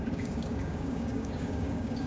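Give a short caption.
Steady commercial-kitchen noise at a food stall, with a few short clinks on top.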